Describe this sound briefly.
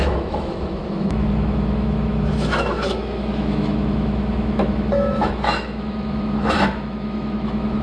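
Tow truck engine running steadily, its pitch and level shifting abruptly several times, with scattered metal clanks and knocks as the wheel-lift gear is set under a car's front wheel.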